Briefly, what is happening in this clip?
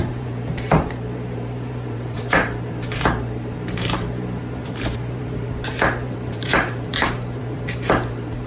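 Kitchen knife chopping a peeled Korean radish into chunks on a wooden cutting board.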